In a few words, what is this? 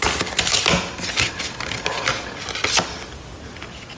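tarot cards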